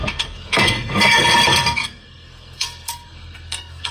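Steel axle stand being handled and set up: a rattling metal scrape in the first two seconds, then a few light separate clinks with a short ring.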